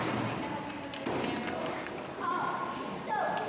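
Children's voices speaking on a stage, with one sharp thump a little over a second in.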